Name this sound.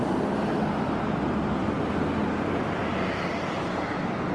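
bus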